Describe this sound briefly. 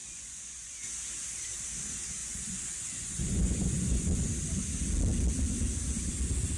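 Thunder rumbling.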